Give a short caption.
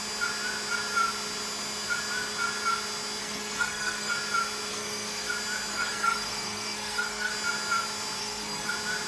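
Hwacheon Hi-M G1 vertical machining center with its spindle at 14,000 rpm, a 4 mm end mill rough-cutting graphite: a steady high machine hum.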